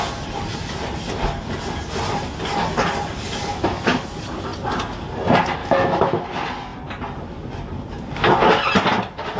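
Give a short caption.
Small propane cylinder being screwed onto the regulator of an old Coleman propane camp stove: metal clicking and scraping with some hiss.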